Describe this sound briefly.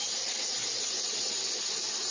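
A few short knocks.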